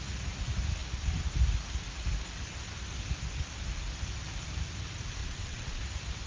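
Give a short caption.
Steady outdoor background hiss with a low, uneven rumble of wind on the microphone, and no clear bird calls.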